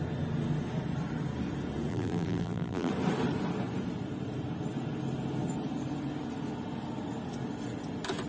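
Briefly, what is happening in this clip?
Steady low mechanical rumble of workshop background noise.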